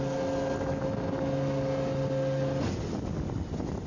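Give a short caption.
Electric fishing reel motor whining at a steady pitch as it winds in the line.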